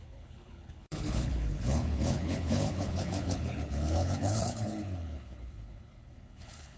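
A classic Mini stunt car's engine revving hard as the open-topped car drives past close by, starting abruptly about a second in, loudest around four seconds in, then fading as it pulls away.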